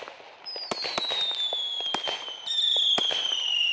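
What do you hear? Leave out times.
Consumer aerial fireworks going off in quick succession: a run of sharp bangs and crackles.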